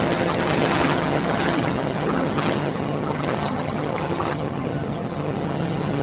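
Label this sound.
ocean waves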